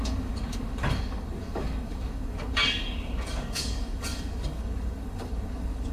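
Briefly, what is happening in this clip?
AHP 200X welder's cooling fan winding down after the machine is switched off.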